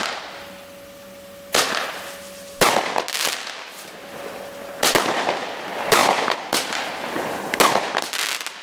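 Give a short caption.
Fireworks cake (PyroRebels Geisha 1787 Sandstorm) firing shot after shot.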